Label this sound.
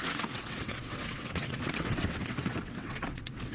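plastic packaging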